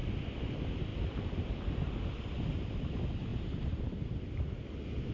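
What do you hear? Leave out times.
Ocean surf breaking and washing up over the sand at the water's edge, a steady rushing noise, with wind buffeting the microphone.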